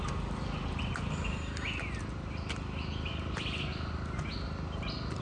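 Birds chirping: scattered short calls, with one falling call about one and a half seconds in, over a steady low background noise. A single sharp click about half a second in.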